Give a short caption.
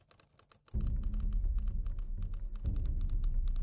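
Rapid key clicks of typing, keeping time with text being typed out.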